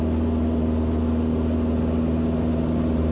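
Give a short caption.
Van's RV6A light aircraft's piston engine and propeller giving a steady, unchanging drone in the cockpit during departure.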